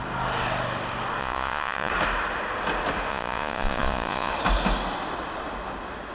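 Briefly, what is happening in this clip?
Vintage Milan Class 1500 'Peter Witt' tram passing on its track.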